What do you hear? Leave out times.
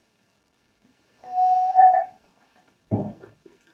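Mostly quiet, with faint mouth and breath sounds of a person sipping a drink from a glass.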